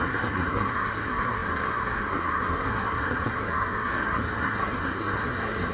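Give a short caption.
Steady vehicle road and engine noise heard from a moving vehicle.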